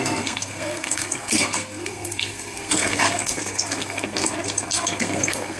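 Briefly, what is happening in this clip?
Malpua fritters deep-frying in hot oil in a kadai, a steady sizzle, with a slotted metal spatula clinking and scraping against the pan now and then.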